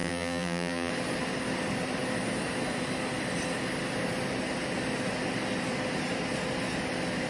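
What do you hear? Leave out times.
Electric nail drill (e-file) with a sanding band running at a steady speed as it files down acrylic nails, a constant motor whine with the light grinding of the band on the acrylic.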